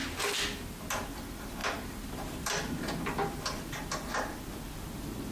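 Irregular light metal clicks and taps from the parts of a WEN metal-cutting bandsaw being handled and adjusted, about ten over a few seconds.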